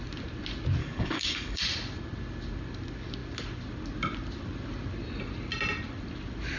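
Scattered cracks and clicks of crab and lobster shell being broken open by hand, the sharpest about one and a half seconds in.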